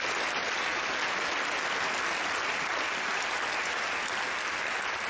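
Tennis spectators applauding at the end of a point, a dense, steady clapping from the crowd.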